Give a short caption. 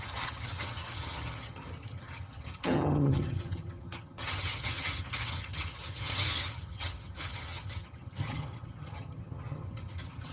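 Aluminium foil crinkling and rustling as it is unwrapped and folded by hand and with metal tongs.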